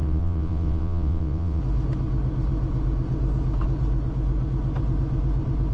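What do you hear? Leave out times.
Semi truck's diesel engine running as the truck rolls slowly, heard from inside the cab as a steady low drone.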